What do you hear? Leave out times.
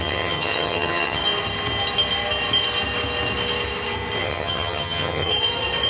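Temple bells ringing continuously during an aarti, a dense steady metallic ringing with high sustained tones.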